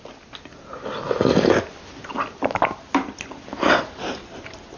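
A person eating instant ramyeon noodles: a slurp about a second in, then soft chewing with small wet mouth clicks.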